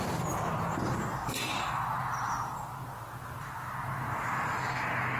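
Scattered footsteps and light knocks on a flagstone floor, the sharpest knock about one and a half seconds in, over a faint low hum.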